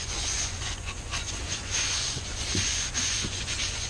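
Cloth rag rubbing over an oil-soaked wooden moulding plane, wiping off the excess oil: a faint, soft, continuous rubbing.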